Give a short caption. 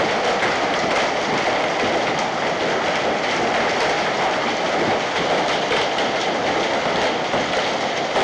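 Hailstorm: hailstones and heavy rain pelting roofs and the ground, a dense, steady clatter.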